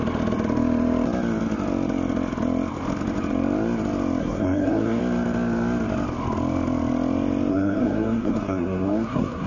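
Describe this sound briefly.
Dirt bike engine running hard under riding load.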